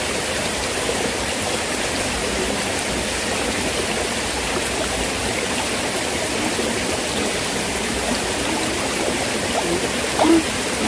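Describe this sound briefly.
Mountain stream flowing steadily over rocks, an even rush of water.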